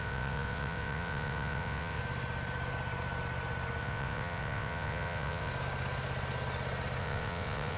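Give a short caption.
1953 Ransomes MG6 crawler's 0.6-litre single-cylinder petrol engine running steadily under load, pulling a single-furrow trailed plough, with a steady high whine over the engine note.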